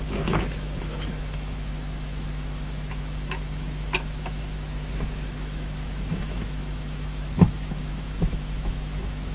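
A few scattered small clicks and taps of a screwdriver working out the screws of a CB radio's metal case, the loudest a little after seven seconds in, over a faint steady hum.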